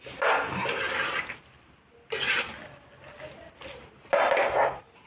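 Spatula stirring raw chicken pieces through thick, wet masala in a nonstick kadai: a few separate scraping strokes, the loudest about four seconds in.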